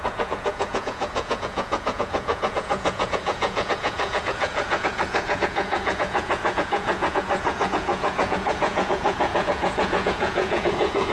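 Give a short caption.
Narrow-gauge Hunslet saddle-tank steam locomotive working a passenger train, its exhaust beating in a steady rhythm that grows louder as it approaches.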